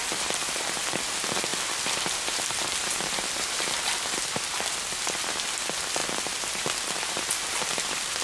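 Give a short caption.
Heavy rain falling steadily, drops striking a tarp shelter and the surrounding forest in a dense, unbroken hiss with fine ticks of individual drops.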